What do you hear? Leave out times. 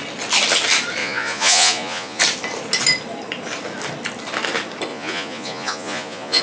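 Spoons clinking and scraping against glass bowls and plates, mixed with people crunching and chewing crisp velpuri shells, in irregular bursts.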